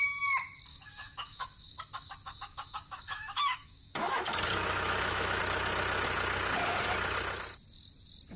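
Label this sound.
rooster, engine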